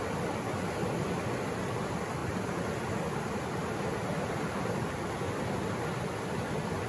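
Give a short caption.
Clear mountain stream rushing over boulders in small rapids, a steady, even rush of water.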